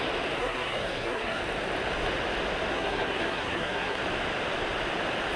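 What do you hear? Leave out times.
Steady, even rushing noise with no distinct clicks or strikes.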